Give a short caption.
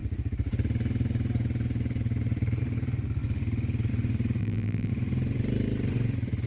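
ATV (quad bike) engine running steadily as it is ridden, with small rises and falls in engine speed.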